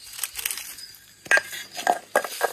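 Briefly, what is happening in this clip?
Rustling of grass and dry leaves and footsteps while shea fruits are gathered off the ground, with scattered clinks and knocks of fruits dropped into a metal bowl.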